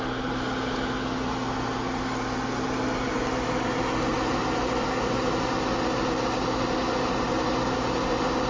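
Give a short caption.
Fume extractor fan running with a steady hum.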